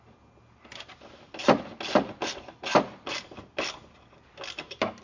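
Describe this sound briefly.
Worm-drive clamps on a Fox shock's remote-reservoir mount being tightened with a hand tool on a 5/16 head.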